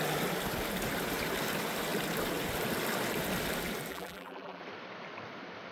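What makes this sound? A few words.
stream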